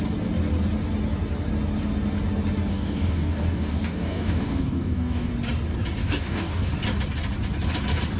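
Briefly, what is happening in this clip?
Scania OmniCity city bus heard from inside the passenger cabin: the engine cooling fan running with a loud, steady hum that covers the engine sound, with scattered clicks and rattles over it.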